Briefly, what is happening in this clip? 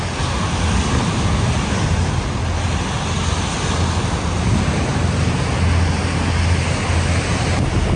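Wind buffeting the microphone, a fluctuating low rumble over a steady rushing noise.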